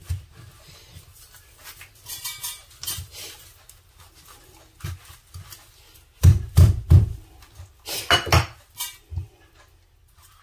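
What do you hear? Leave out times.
Kitchen clatter.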